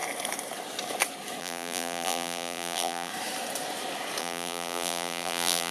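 Steady outdoor background noise with scattered faint clicks and ticks, one sharper click about a second in.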